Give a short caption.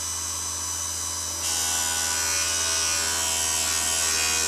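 Small variable-speed bench polisher's electric motor running steadily.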